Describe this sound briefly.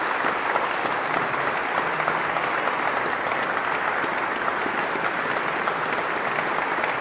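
Audience applauding.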